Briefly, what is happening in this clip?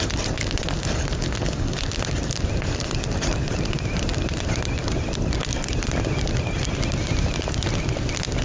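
Campfire of split logs crackling and popping, with a steady low rumble from a kettle boiling hard over the flames.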